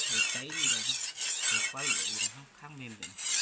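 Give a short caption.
Steel knife blade being sharpened by hand on a wet whetstone: quick back-and-forth strokes, each a rasping scrape.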